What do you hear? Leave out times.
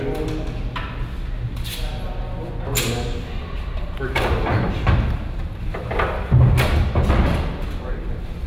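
A work crew's voices in a large, echoing hall while cast dinosaur skulls are handled onto a metal mounting rig.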